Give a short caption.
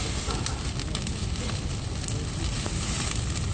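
Garden bonfire of freshly cut weeds and brush burning with a steady hiss and scattered sharp crackles.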